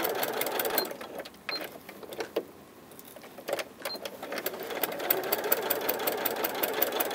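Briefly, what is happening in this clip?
Domestic electric sewing machine stitching bias binding onto a T-shirt sleeve, with a fast, even rhythm of needle strokes.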